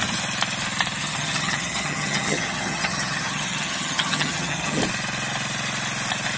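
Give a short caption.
Mini power tiller's small air-cooled petrol engine running steadily under load as its rotary tines dig into dry soil, with a few sharp knocks.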